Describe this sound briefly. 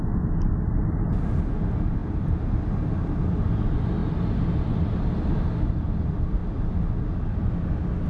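Steady cabin noise of a car travelling at motorway speed: a low rumble of engine and tyres on a wet, slushy road, unbroken throughout.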